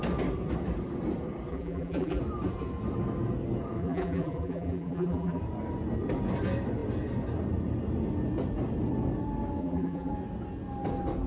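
Electric passenger train running, heard from inside the car: wheels clicking over rail joints every second or two above a steady rumble. A faint whine drifts slowly down in pitch, as the train slows into a station.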